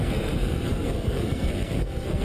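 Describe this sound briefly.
Heavy wind rushing over a helmet-mounted camera on a DeWalt 84V electric go-kart at speed, with the kart's electric motor whining faintly underneath.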